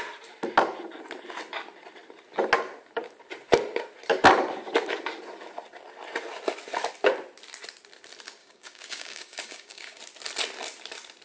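A utility knife slitting a cardboard trading-card pack, then the cardboard flap torn back and the plastic-wrapped stack of cards crinkling as it is pulled out. Irregular sharp snaps and crackles at first, the loudest about four seconds in, turning into denser crinkling in the second half.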